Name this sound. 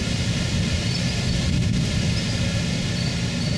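cricket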